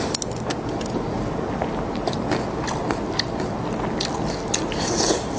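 Close-up chewing of food from a spicy hot pot, with frequent short wet mouth clicks over a steady background hiss.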